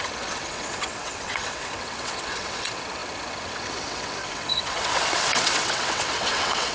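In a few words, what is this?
ambience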